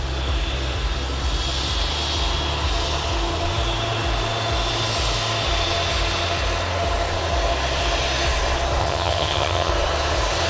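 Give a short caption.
Airbus A320neo's Pratt & Whitney PW1100G geared turbofan engines running, a steady jet noise with a deep, uneven rumble underneath and no rise or fall in level.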